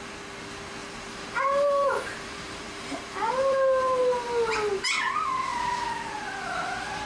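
A 20-day-old Alaskan Malamute–Siberian Husky puppy howling: a short howl about one and a half seconds in, a longer howl falling in pitch a second later, then a higher, longer howl that wavers up and down.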